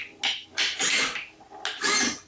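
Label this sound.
servomotor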